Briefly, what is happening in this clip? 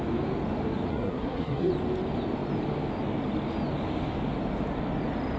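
Boeing 787-8 jet airliner on final approach, its engines a steady low rumble.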